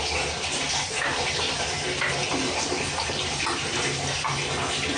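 Bay leaf frying in hot oil in an iron kadai: a steady sizzle with a few sharp crackles.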